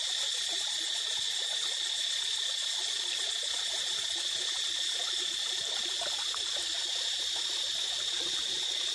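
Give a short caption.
Steady, high-pitched chorus of forest insects.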